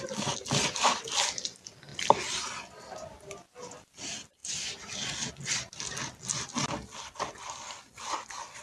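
A long straight knife sawing back and forth through a raw beef rib fillet, the blade rubbing and scraping against a wooden cutting board in irregular strokes, with one sharp click a little over two seconds in.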